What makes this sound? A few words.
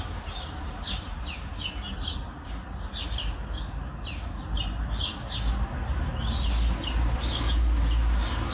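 birds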